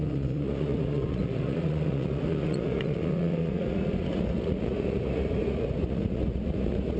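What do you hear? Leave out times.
Snowmobile engine running at trail speed under a steady rush of wind and track noise.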